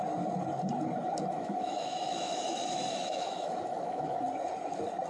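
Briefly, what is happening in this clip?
Scuba diver breathing underwater through a regulator.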